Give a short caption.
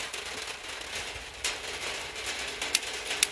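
Steady outdoor background noise with a faint steady hum, broken by a few short sharp clicks.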